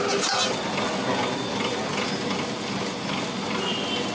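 Street-food stall cooking sounds: a steady hiss with one sharp metallic clink of a utensil about half a second in.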